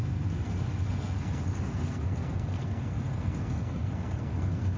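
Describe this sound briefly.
Hino RK8 R235 bus engine running steadily under way with tyre and road noise, heard inside the cabin as a continuous low drone.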